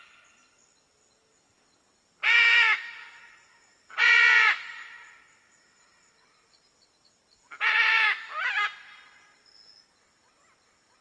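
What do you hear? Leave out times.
Red macaw (arara-vermelha) giving loud, harsh squawks.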